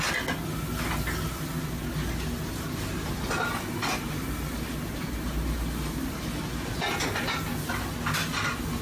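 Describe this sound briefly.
Thin aluminium pots and lids clinking and clattering against each other and the metal grate of a commercial gas range, in four short bursts. A steady low rumble of the gas burners runs underneath.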